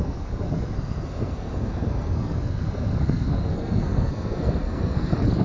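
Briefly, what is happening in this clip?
Wind buffeting a GoPro's microphone in strong, uneven gusts.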